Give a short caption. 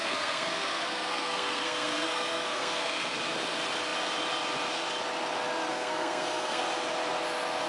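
John Deere tractor running as it drives past close by, pulling a loaded silage wagon: a loud, steady machine noise with a faint high whine held through it.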